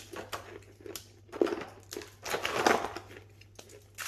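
Hard peanut brittle snapping and crackling as it is broken up by hand, pieces clicking into a plastic container over crinkling aluminium foil. A series of sharp snaps, with a longer dense crackle about two and a half seconds in.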